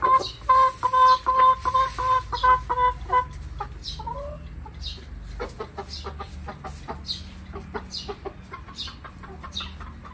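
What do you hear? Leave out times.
Domestic chickens clucking.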